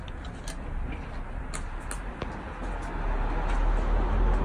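Hand caulking gun clicking now and then as its trigger is squeezed, laying a bead of windshield adhesive along the glass frame. A low rumble swells in the second half.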